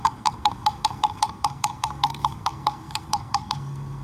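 Steady, evenly spaced clicking, about five clicks a second.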